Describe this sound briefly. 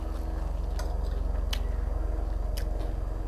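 A steady low hum with even tones beneath it, slowly growing louder.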